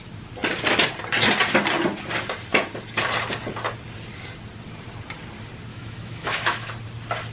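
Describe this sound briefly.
Pringles potato crisps crunched while chewing close to the microphone, in several short bursts.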